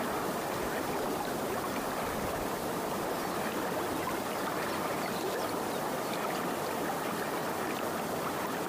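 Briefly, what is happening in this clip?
River water flowing and lapping at the bank of the upper Volga, a faint steady gurgling.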